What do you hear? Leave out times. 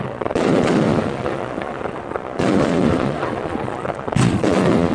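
Röder "Farbtastisch" compound firework cake firing shot after shot.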